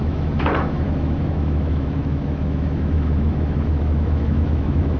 Fisherboats leaving the lock at Ostende harbour, vhf radio comms, engine noises etc. The hissing noise in the background is from a neighbouring dry dock where they were sandblasting another boat. Could well have done without that but you only get so many chances... Recorded with a bare Zoom H4n lying on a bollard.
Ostend, Belgium